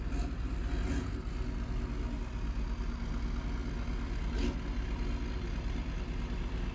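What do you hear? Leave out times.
A vehicle engine running steadily at a low idle.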